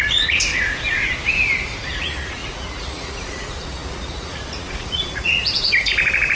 Heidekampgraben, Mauerweg, Berlin - nightingale
nightingale at Mauerweg (former Berlin Wall area)
(Sony PCM D50, Primo EM172)
Berlin, Germany, 4 June